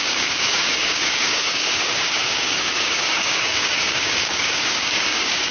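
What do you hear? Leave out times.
Hail and rain falling hard and steady, a dense even hiss with small hailstones ticking on a car's trunk lid and the ground.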